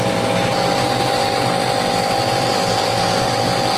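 A steady electrical hum, even in level, with a few constant tones and no other events.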